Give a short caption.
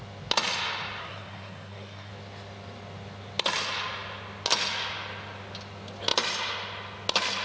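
10 m air rifle shots in a large shooting hall.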